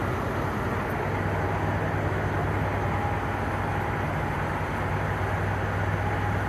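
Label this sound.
truck engine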